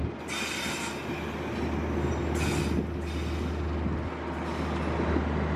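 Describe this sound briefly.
Passenger train coaches rolling past at close range, wheels squealing on the rails in short bursts over a steady low diesel drone. The drone swells as the rear power car passes.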